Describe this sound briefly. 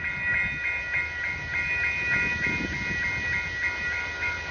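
Railway level-crossing warning bell ringing steadily with rapid, even strokes as the crossing signals flash and the gates come down.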